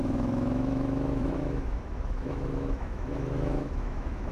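2020 Yamaha Ténéré 700's parallel-twin engine under way on a dirt trail. Its note holds steady for about a second and a half, eases off around two seconds in, then comes back in two short pulses of throttle, with wind rumble on the bike-mounted microphone.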